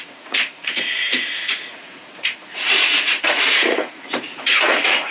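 Plastic mahjong tiles clicking and clacking as players draw, set down and discard them on the felt top of an automatic mahjong table, in a string of irregular sharp knocks with some sliding between them.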